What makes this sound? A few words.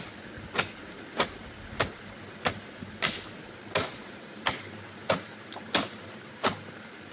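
hoe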